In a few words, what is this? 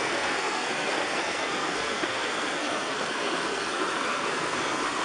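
creek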